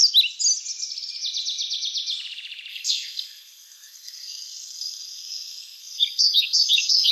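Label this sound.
songbird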